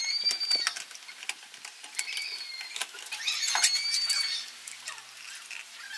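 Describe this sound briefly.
Small birds chirping on and off, with a few sharp clicks and knocks from wooden and metal lamp parts being handled and fitted together.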